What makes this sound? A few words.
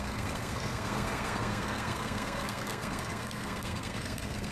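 motor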